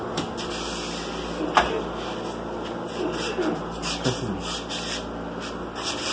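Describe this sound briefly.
Scattered knocks, taps and rustles from a handheld phone being moved about, with a few brief low voice-like sounds.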